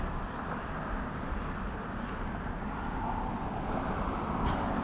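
Steady rumble of road traffic on the bridge, mixed with wind noise on the microphone.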